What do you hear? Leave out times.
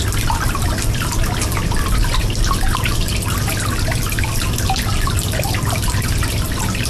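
Metal spoon stirring wet yogurt-and-spice marinade and raw mutton pieces in a glass bowl: a steady run of small squelches, wet clicks and scrapes, over a low hum.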